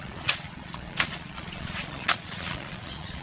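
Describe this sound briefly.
Footsteps and bodies pushing through dense, dry undergrowth: a few sharp snaps and cracks of twigs and branches, over a low steady rumble.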